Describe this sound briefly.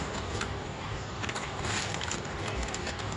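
A knife slitting the tape on a cardboard box, with sharp clicks and scrapes.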